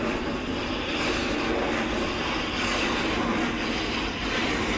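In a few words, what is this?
traffic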